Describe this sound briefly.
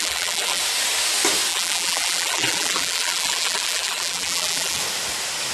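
Shredded cabbage being stirred and tossed with a wooden spatula in an aluminium kadai.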